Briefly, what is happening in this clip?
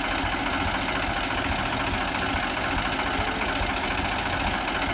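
Swaraj 735 FE tractor's three-cylinder diesel engine idling steadily.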